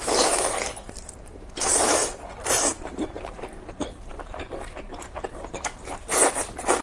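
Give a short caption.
Close-miked eating of spicy squid tentacles: wet chewing and mouth clicks throughout.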